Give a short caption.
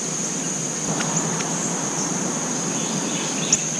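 A steady high-pitched drone of insects.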